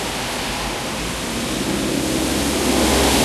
cars driving on wet suburban street with ambience.